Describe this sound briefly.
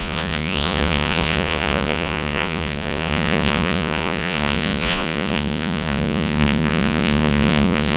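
Bicycle tyres rolling over a dirt and grit trail.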